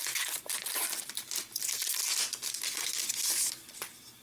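Shiny wrapper of an Upper Deck hockey card pack crinkling loudly as it is torn open and handled, stopping about three seconds in.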